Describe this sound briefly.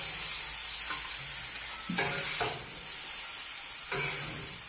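Food frying and sizzling on a hot, heavy enamelled plancha.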